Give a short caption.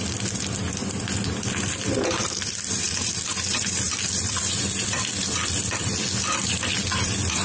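Chopped onion, curry leaves and dried red chillies sizzling in hot oil in a small non-stick pan, a steady hiss of frying for a tempering. A spoon stirs through the pan, giving short scraping clicks.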